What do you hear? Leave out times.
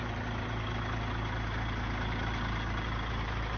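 DAF XF 95.430's 12.6-litre straight-six diesel idling steadily, a low even rumble.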